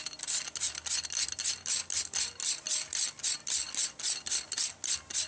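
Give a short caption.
HID flashlight's lens head being screwed back onto its threaded metal body by hand.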